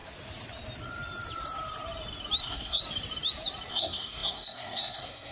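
Outdoor nature ambience of several birds calling. A run of short upward-sweeping chirps repeats about twice a second through the middle, with softer lower warbling calls beneath, over a steady high whine.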